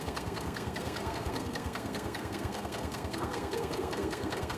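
Sailmaster 9366HM heavy-duty long-arm zigzag sailmaker's sewing machine stitching cloth, its needle clattering in a fast, even rhythm of several strokes a second.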